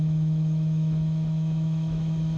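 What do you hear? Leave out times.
Kawasaki ZX-6R's inline-four engine running at a steady pitch while cruising.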